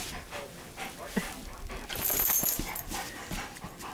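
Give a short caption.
A dog panting close up, in quick uneven breaths.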